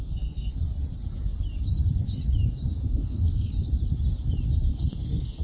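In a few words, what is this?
wind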